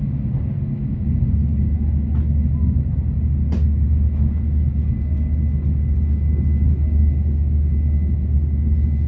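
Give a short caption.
Sanyo Shinkansen running at speed, heard inside the passenger cabin: a steady low rumble of running noise that swells and eases in long stretches.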